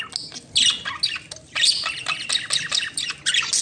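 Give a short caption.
Budgerigars chattering: a dense, unbroken stream of quick chirps, squawks and warbling.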